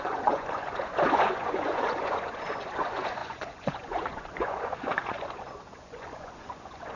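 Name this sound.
wading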